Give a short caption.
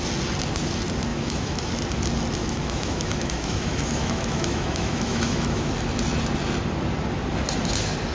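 Arc (stick) welding crackling as a bead is laid inside a worn valve seat of a diesel cylinder head, welding it so that it can be removed.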